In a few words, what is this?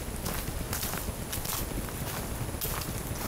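footsteps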